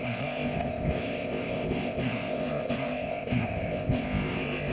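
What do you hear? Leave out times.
ČZ 250 cc two-stroke motocross motorcycle engine running hard while towing a skier on snow. The revs keep rising and falling as the throttle is worked through the turns.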